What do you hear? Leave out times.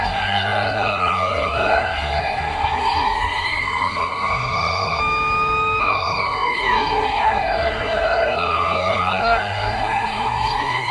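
Alternate-version Russian emergency alert system alarm.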